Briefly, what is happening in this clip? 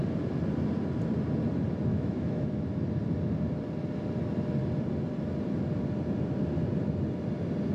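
Steady cabin noise inside an Embraer ERJ 145 in flight on approach: a loud, even rush of air mixed with the hum and whine of its rear-mounted Rolls-Royce AE 3007 turbofans.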